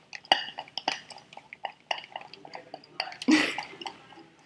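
Plastic bag of filling being handled and squeezed, giving a scatter of small crinkles and clicks, with a short rush of noise about three and a half seconds in.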